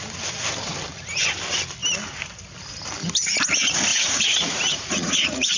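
Baby macaque giving short, high-pitched squeals: a few at first, then a rapid run of them in the second half.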